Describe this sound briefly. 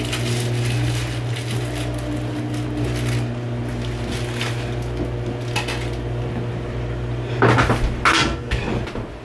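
Countertop dishwasher: water poured into its tank over a long steady beep.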